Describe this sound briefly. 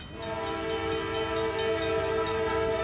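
Norfolk Southern GE Dash 9-40CW diesel locomotive blowing its multi-note horn in a series of blasts.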